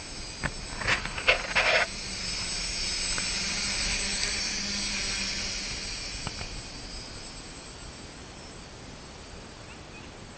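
DJI F450 quadcopter's motors and propellers buzzing as the drone flies past, growing louder to a peak about three and a half to four and a half seconds in, then fading away. A few sharp clicks come about a half to one and a half seconds in.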